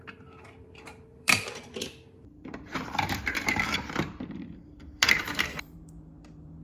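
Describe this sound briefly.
Marbles rolling and clattering down the plastic chutes, funnels and tracks of a VTech Marble Rush marble run.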